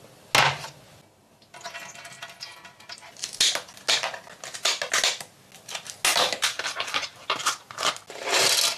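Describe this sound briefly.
Kitchen cooking sounds: scattered clinks and knocks of utensils and dishes.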